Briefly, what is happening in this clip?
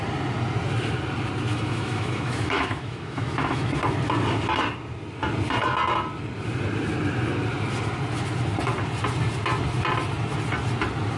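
Metal baking tray being handled and greased with butter: bunches of knocks and clinks against the tray. Under them runs a steady low hum.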